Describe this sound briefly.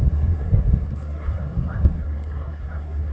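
A large flock of snow geese calling from a field: a constant chatter of many distant, overlapping honks, over a low rumble.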